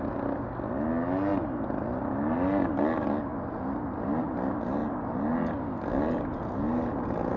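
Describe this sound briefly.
GP-123 gasoline engine and propeller of a large radio-controlled Extra 300X aerobatic plane in flight, a steady drone whose pitch swings up and down over and over as the plane passes and maneuvers.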